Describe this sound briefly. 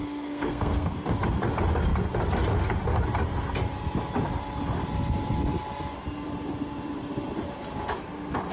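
Garbage truck at work: its engine and hydraulics run with a steady pitched whine that holds, drops out and comes back, broken by a few sharp knocks.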